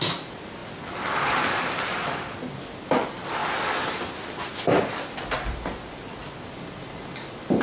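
Clicks and knocks of model railway locomotives and coaches being handled and set down among the rolling stock, the loudest knock about halfway through, with two short spells of a soft rushing noise between them.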